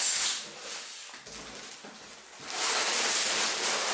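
Sealed plastic bags of LEGO pieces crinkling and rustling as they are pulled out of a cardboard box and dropped on the pile, with cardboard scraping. A short burst at the start, quieter for about two seconds, then steady loud rustling.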